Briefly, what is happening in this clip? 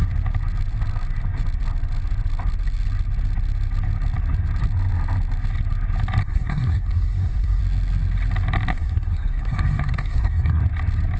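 ATV engine running steadily at low trail speed, a deep, even hum, with a few brief knocks and rattles as the machine rides over rough ground.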